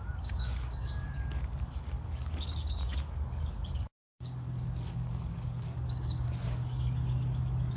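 Birds chirping in several short bursts over a low, steady outdoor background noise. The sound drops out for a moment about three and a half seconds in, and a low steady hum runs under it afterwards.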